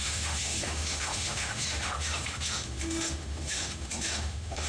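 A steel spatula scraping and stirring in a kadai, in repeated irregular strokes, while bay leaves, dried red chillies, panch phoron and black cumin sizzle in hot oil.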